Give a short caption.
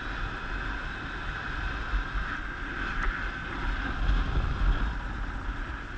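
Airflow rushing over the microphone of a helmet camera in paraglider flight: a steady, gusting low rumble.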